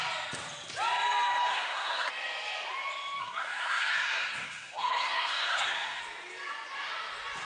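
A volleyball rally in an echoing gym: the ball is struck, and players' drawn-out calls come about a half, two and a half and four and a half seconds in.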